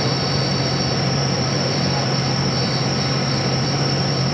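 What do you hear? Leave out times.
Steam locomotive D51 200 running on the line.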